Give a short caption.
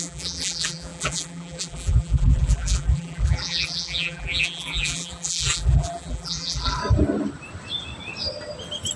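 Small birds chirping in short, scattered calls, with rustling and sharp clicks of leaves and stems being handled as eggplants are picked, and a few low, muffled thumps.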